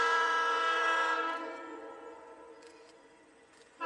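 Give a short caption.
Alco diesel locomotive's multi-chime air horn blowing the grade-crossing signal as the train approaches.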